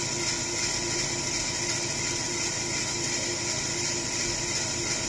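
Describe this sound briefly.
Bandsaw motor and blade running steadily with a constant hum and high hiss.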